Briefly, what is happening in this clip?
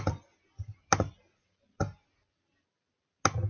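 Computer mouse clicking about a dozen times at uneven intervals while options are picked from dropdown menus.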